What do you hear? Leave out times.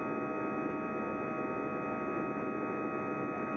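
Airbus A320 jet engines and airflow heard from inside the passenger cabin in flight: a steady drone with several constant whining tones running through it.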